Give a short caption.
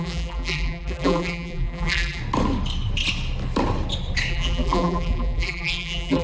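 Tennis rally.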